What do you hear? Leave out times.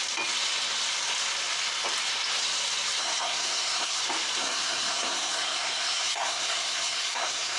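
Grated potatoes and bacon frying in a frying pan: a steady sizzle, with a spatula scraping and clicking against the pan as they are stirred.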